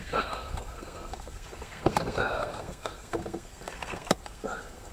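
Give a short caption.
Handling noise from a kayak angler's baitcasting rod and gear: scattered clicks and knocks.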